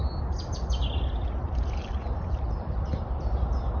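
Birds chirping and singing, several short calls in the first half, over a steady low background rumble.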